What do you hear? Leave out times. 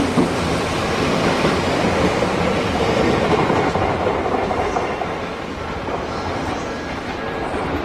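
Odakyu electric commuter train running past close by, wheels clacking over the rail joints.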